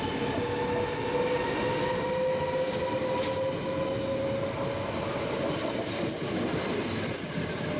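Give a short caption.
NS double-deck electric train rolling past close by, a steady rumble with a whine that rises slowly in pitch.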